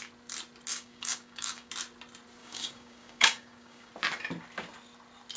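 Socket ratchet clicking about three times a second as bolts on an air compressor's pump head are turned, with one louder knock partway through and a few more scattered clicks after it.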